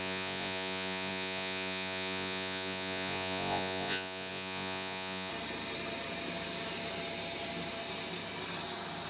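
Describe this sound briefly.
Small electric flat-die feed pellet mill running steadily while it presses feed into pellets, a constant motor hum with pellets trickling out of the chute into a metal bucket.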